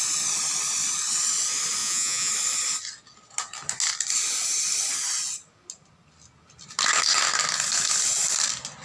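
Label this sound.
spray paint can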